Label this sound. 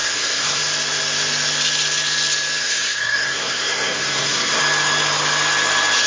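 woodworking machine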